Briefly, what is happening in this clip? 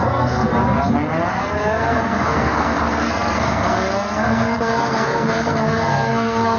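Several small race-car engines running hard at once in a figure-eight race. Their overlapping pitches keep rising under throttle and dropping as the drivers shift and lift.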